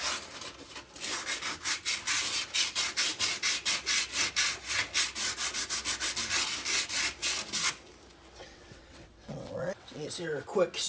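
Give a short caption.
Sandpaper worked by hand inside the steel upper control-arm bushing bore of a Ford 8.8 rear axle housing, cleaning it out after the old bushing was cut out. It goes in quick, even back-and-forth scraping strokes.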